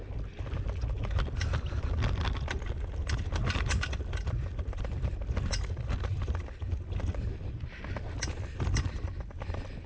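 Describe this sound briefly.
Wheels of a rig pulled by a team of Siberian huskies rolling over a bumpy dirt trail: a steady low rumble with frequent rattles and knocks.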